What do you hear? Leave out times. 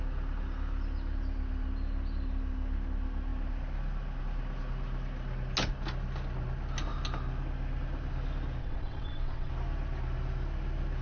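Elddis 320 motorhome's engine idling steadily, heard from inside the vehicle's living area and cab.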